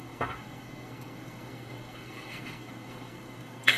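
People sipping drinks from plastic cups, giving a short sound about half a second in and a sharper, louder one near the end, over a steady low room hum.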